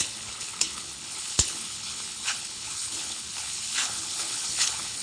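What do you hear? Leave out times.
Vegetables sizzling in oil in an iron kadai while a metal spatula stirs and scrapes them around. The spatula clacks sharply against the pan a handful of times.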